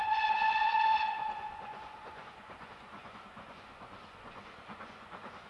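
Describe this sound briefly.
Steam locomotive, SR U class 2-6-0 No. 31806, approaching and passing with its train.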